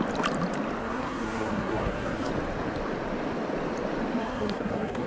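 River water running steadily over rocks, with a few small splashes.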